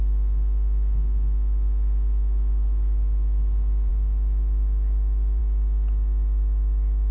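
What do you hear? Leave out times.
Steady low electrical hum with a stack of even overtones, unchanging throughout.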